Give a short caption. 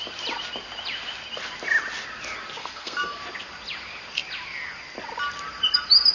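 Birds chirping and calling: quick sweeping chirps and short repeated trills over a faint steady high tone.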